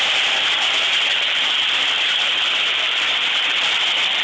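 1968 Chevrolet pickup's engine running hard under load as it drags a weight sled in a truck pull: a loud, steady, unbroken noise, muddied by the phone's microphone.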